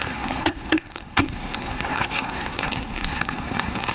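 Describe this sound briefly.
Small campfire of conifer brushwood crackling steadily.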